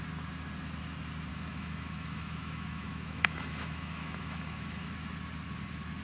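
Fendt 936 Vario tractor's six-cylinder diesel engine running steadily as a low hum while it pulls a slurry tanker with a trailing-hose boom. A single short, sharp tick about three seconds in.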